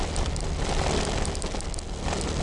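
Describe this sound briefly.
Riding at speed on a motorcycle: heavy wind rushing and buffeting on the microphone over the steady low running of the bike's engine.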